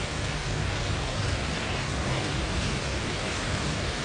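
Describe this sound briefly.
Rain falling steadily, heard as an even hiss.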